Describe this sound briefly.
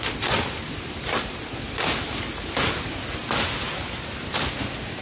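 Machete chopping through brush and stems by hand.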